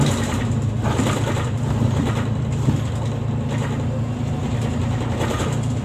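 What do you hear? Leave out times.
City bus engine and drivetrain running as the bus drives along, heard from inside the passenger cabin.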